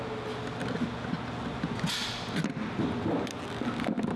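Small sharp clicks and taps of needle-nose pliers and a soldering iron working at the terminals of an RF95 control box, clustered in the second half. There is a brief hiss about two seconds in, over a steady low hum.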